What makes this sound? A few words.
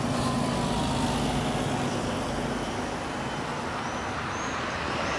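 bus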